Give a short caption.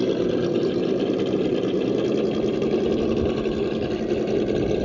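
Electric motors and geared drivetrains of 1/10 scale RC rock crawlers whining steadily as they crawl over rocks.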